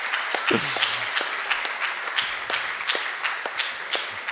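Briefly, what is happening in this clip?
Audience applauding.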